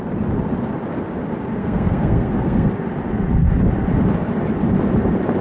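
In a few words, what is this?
jet engine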